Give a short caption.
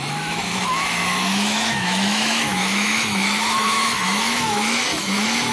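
Chevrolet Omega drift car's engine revving hard in quick repeated rises and falls while its rear tyres spin and skid on wet asphalt, with a steady hiss and squeal from the tyres.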